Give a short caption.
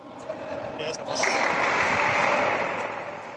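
Indistinct men's voices calling out inside an empty steel cargo hold, with a few sharp knocks between the calls.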